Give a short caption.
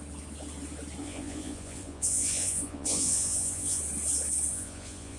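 Manual metal arc (stick) welding arc crackling and sizzling as the electrode burns.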